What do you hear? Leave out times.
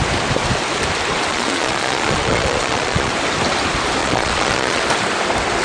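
Small moorland stream running over rocks between snowy banks: a steady rush of water, with irregular low buffeting of wind on the microphone.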